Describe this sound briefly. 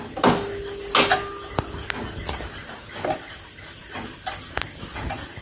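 Restored Magneta electric pendulum master clock ticking steadily.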